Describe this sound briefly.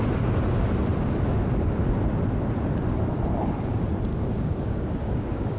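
Ocean surf washing over jetty rocks.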